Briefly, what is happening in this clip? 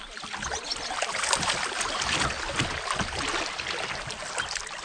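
Kayak paddle dipping into moving river water in a steady run of strokes, each a short splash and swish.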